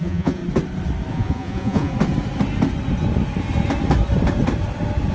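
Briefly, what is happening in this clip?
Sydney Trains Waratah B-set electric train passing close by, its running rumble growing louder, with the wheels clicking sharply and irregularly over rail joints and points.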